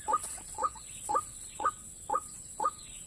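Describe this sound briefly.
White-breasted waterhen call played in a loop as a trapping lure, most likely from a small speaker.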